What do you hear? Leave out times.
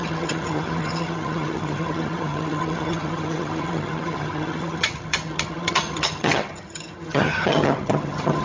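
Hammer tapping a metal punch to drive a piston wrist pin out through the rear access hole of a Subaru 2.5 SOHC boxer short block.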